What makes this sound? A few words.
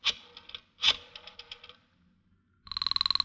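telephone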